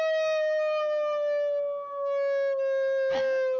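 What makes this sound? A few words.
howl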